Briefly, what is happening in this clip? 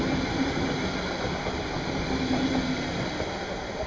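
DB Class 112 electric locomotive hauling a double-deck regional train past.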